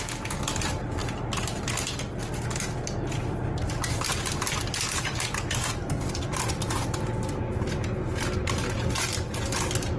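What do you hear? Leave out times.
A spoon and fingers spreading lahmacun topping over dough on baking paper: irregular light clicks, scrapes and paper rustles, over a steady low hum.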